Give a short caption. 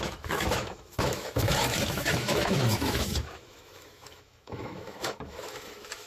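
Cardboard toy-box packaging being handled: flaps folded back and cardboard inserts and printed card sheets slid out and set down, with irregular scrapes, rustles and light knocks.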